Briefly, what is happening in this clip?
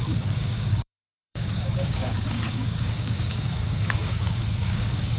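Steady high insect chorus over a low steady hum.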